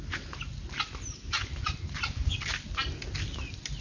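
Chickens clucking in short, irregular calls, with one high bird chirp about a second in, over a steady low rumble.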